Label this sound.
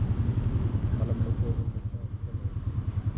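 motorcycle engine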